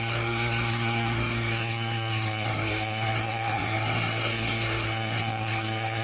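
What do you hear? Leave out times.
Diesel engine of a high-clearance spraying tractor running at a steady speed as it drives through a field: a faint, even, low drone that does not change.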